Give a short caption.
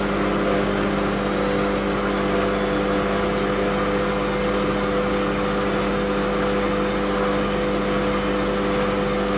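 Bush WMNSN612W washing machine with its drum spinning at a steady speed: an even motor whine over a low hum, with no pauses or changes of direction.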